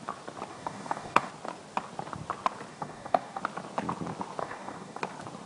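Horse's hooves clip-clopping on a paved yard as it is led at a walk: an uneven run of sharp hoof strikes, a few a second.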